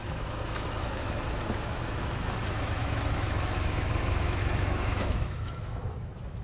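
A car driving up and pulling to a stop: steady engine and road noise that swells slightly, then fades away over the last second and a half.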